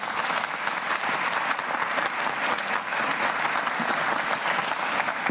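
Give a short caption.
Audience applauding.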